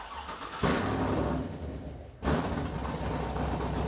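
A 6.2-litre V8 with a newly installed BTR camshaft making its first start after the cam swap. The starter cranks briefly, the engine fires about a second in, dips for a moment past two seconds, then picks up and runs steadily with a deep rumble.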